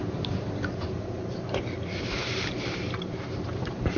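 A person chewing a mouthful of yogurt with frozen blueberries: quiet, wet mouth sounds and small clicks over a low steady hum, with a brief knock near the end.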